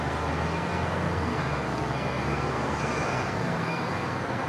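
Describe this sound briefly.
Steady city road traffic noise.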